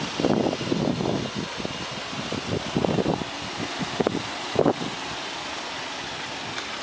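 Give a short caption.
Kia Cerato's 2.0-litre DOHC 16-valve four-cylinder engine idling steadily, with a few short irregular bumps over it.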